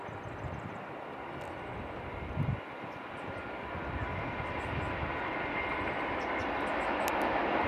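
Two NSW 47 class diesel locomotives hauling a passenger train approach, their engines' steady drone growing louder throughout. There is a brief low thump about two and a half seconds in.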